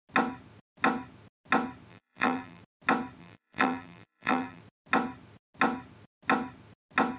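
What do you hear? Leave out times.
Fast kapalbhati breathing.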